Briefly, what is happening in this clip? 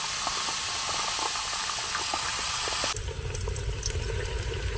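Steady loud hiss from an aluminium pressure cooker deep-frying pork jowl in hot oil.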